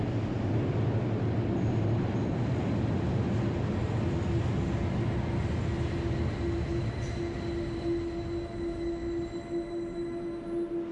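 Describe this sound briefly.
A light-rail tram running into an underground station through its tunnel.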